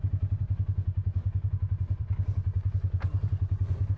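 Side-by-side utility vehicle's engine idling with a steady, evenly pulsing low throb, and a faint click about three seconds in.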